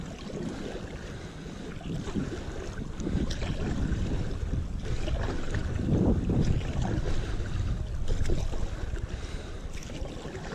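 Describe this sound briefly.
Stand-up paddleboard paddle strokes splashing in calm river water.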